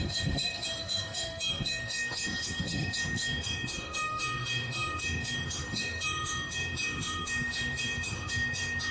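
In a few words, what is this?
level crossing bell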